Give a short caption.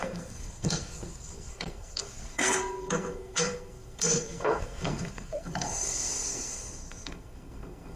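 Clinks and knocks of steel tooling being handled in a lathe's four-jaw chuck: the boring head is turned on its shank and the chuck key works the jaws.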